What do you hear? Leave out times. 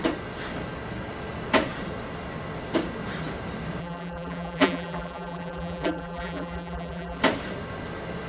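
ARTAS robotic FUE system harvesting follicular units.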